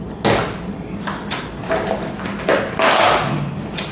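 A few short, sudden clatters and rustles of kitchen items being handled, the loudest near the end.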